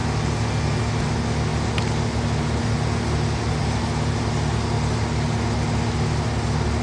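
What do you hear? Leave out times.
A steady engine drone throughout.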